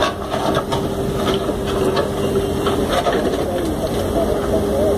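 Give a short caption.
Komatsu WB93R backhoe loader's diesel engine running steadily under a constant whine, as its bucket works in a muddy canal.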